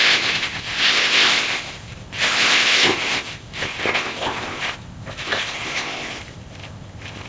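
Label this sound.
plastic bag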